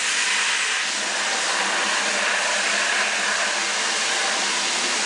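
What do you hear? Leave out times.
Water from a garden hose pouring into a plastic 5-gallon bucket as it fills, a steady rushing hiss.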